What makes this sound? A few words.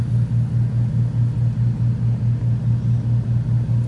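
hum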